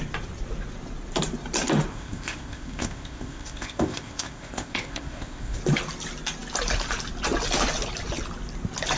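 Water splashing and sloshing at the side of a kayak as a hooked sheepshead is brought up alongside, with scattered sharp knocks and clicks at irregular intervals.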